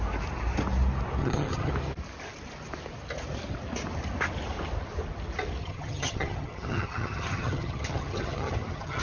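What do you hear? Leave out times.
Outdoor ambience on a walk.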